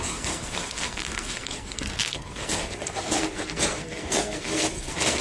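Footsteps crunching on loose gravel, a steady walking pace of about two steps a second, clearer from about halfway through.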